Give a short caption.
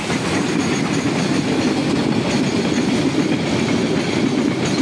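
Coaches of a narrow-gauge steam train rolling past close by, the wheels running steadily over the track.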